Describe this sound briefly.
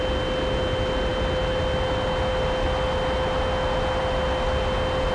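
RC model airplane in flight at steady throttle: its motor and propeller hold one unchanging high whine over a steady rush of airflow.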